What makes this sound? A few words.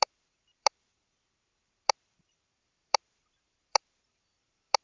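button clicks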